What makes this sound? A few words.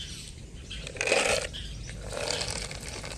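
rustling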